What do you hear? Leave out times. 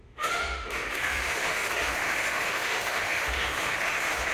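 A room of seated students and parents clapping.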